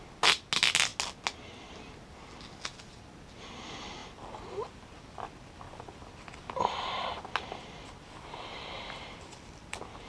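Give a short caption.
Tape being pulled off the roll and torn, with a plastic bag crinkling under the hands, as sharp spots on a rifle are padded for vacuum sealing.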